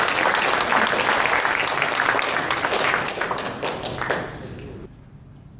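An audience applauding: many people clapping at once. The clapping thins out about four seconds in and dies away about a second later.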